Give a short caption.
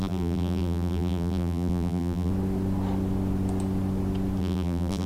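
Computer keyboard typing in irregular bursts of key clicks, with pauses between, over a steady low hum.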